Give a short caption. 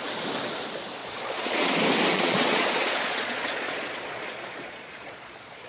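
Ocean surf.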